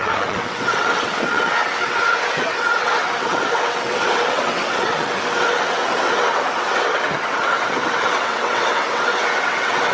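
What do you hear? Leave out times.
Electric freight train passing close by.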